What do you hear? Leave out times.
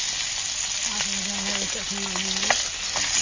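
Whole bata fish frying in hot oil in a wok, sizzling steadily, with a steel spatula clicking and scraping against the pan as the pieces are turned.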